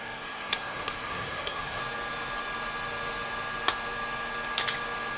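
A few sharp clicks of a car headlight projector unit's parts as it is handled and taken apart by hand, over a steady hum.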